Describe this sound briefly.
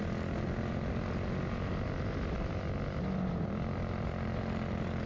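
Racing kart engine running hard at close range.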